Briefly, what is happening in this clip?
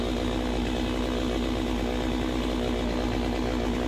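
Small engine running steadily at one even pitch, without revving or cutting.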